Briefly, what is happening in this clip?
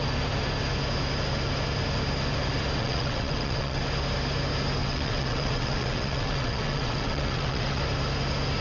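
Helicopter in flight heard from inside the cabin: a loud, steady drone of engine and rotors with a thin high whine above it that creeps slightly upward.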